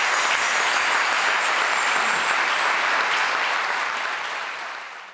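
Audience applauding, a steady wash of clapping that fades away and stops near the end.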